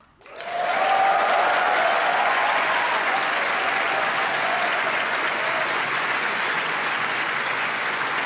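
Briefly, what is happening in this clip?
Concert audience applauding.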